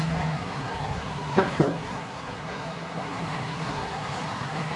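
A motor vehicle's engine runs steadily as a low hum. About one and a half seconds in come two sharp clicks, as the plastic housing of a keypad phone is pried apart.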